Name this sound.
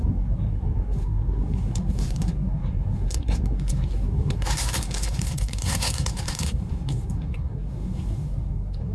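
plastic wrapper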